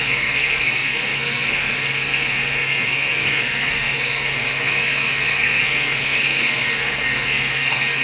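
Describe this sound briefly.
Miniature coaxial RC toy helicopter's small electric motors and twin rotors whirring in flight, a steady high-pitched whine.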